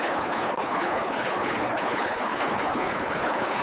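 Steady hiss of room noise with faint, irregular light ticks in it.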